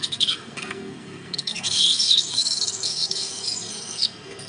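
Baby long-tailed macaque screaming for milk while its mother refuses to let it nurse: a loud, high, wavering cry of about two and a half seconds starting one and a half seconds in, after a few short sharp sounds, with a shorter cry near the end.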